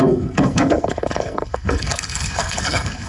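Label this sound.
water splashing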